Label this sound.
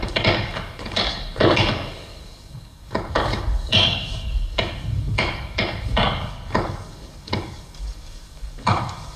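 knocking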